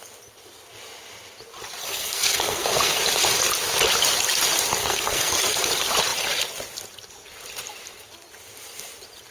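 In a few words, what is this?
water splashing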